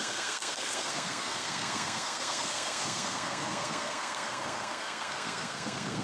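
Wind buffeting an unshielded camera microphone over a steady hiss of rain, the gusts growing stronger about six seconds in.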